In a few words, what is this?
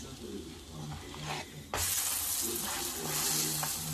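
pond water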